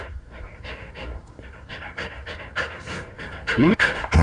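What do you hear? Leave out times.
Corgi panting with its mouth open, a run of quick noisy breaths.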